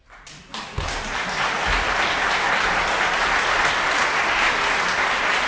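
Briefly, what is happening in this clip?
Audience applauding.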